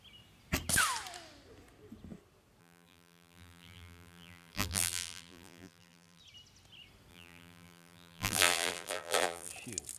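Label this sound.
air rifle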